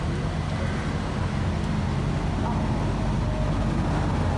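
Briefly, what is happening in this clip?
Steady low hum of a running motor, growing slowly louder.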